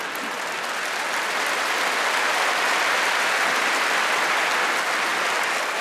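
Large audience applauding a stand-up comedian's punchline. The clapping swells to a peak about halfway through and then eases off.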